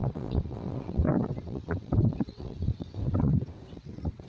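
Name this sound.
wind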